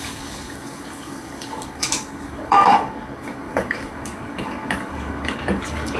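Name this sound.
stirring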